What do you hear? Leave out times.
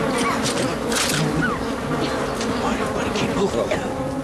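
A swarm of flies buzzing steadily over rotting corpses.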